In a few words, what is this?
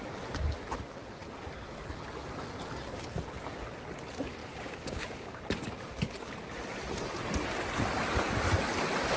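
surf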